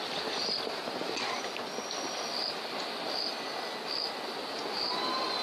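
Insects chirping in a high, steady band that swells in pulses a little faster than once a second, over an even background hiss. One sharp click about one and a half seconds in.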